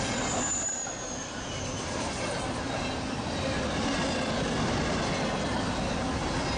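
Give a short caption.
Double-stack container train's well cars rolling past close by: a steady rumble and rattle of steel wheels on rail.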